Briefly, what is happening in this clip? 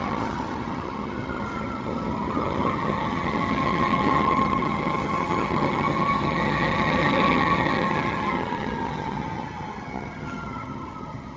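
CAF Urbos 100 electric tram passing close by: the whine of its electric drive, several tones that drop slightly in pitch as it goes past, over the rolling noise of its wheels on the rails.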